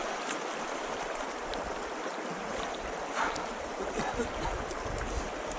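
Steady rush of flowing stream water, with a few faint clicks and knocks.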